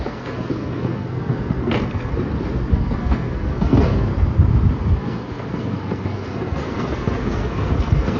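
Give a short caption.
Chairlift ride heard from the chair: a steady low rumble with several sharp knocks and clunks at irregular intervals, and faint voices in the background.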